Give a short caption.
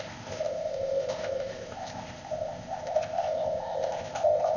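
Zebra doves (merbok) cooing, each phrase a rapid series of short, stepped coo notes.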